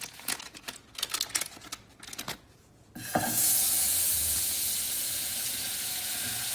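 Light clicks and rustling, then about three seconds in, sticks of salted butter hit a hot pot and start sizzling loudly and steadily: the pot is hot enough to melt them at once.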